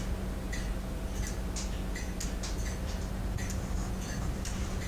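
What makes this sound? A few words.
clock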